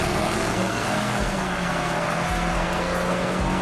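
Pickup truck launching off the drag-strip start line and accelerating hard away: the engine's pitch climbs just after the start, then it settles into a steady, loud drone as the truck runs down the track.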